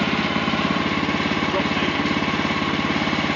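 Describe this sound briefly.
Woodland Mills HM126 portable bandsaw sawmill running, its small gas engine driving the band blade through a green pine log.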